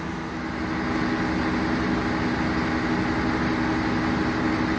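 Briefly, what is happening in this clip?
Three-cylinder Detroit Diesel engine running steadily to power a circular sawmill, a constant hum with several steady tones.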